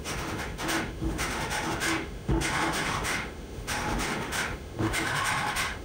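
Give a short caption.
Pastel pencil scratching faintly across textured pastel paper in a run of short, quick strokes with brief pauses between, laying in fur texture.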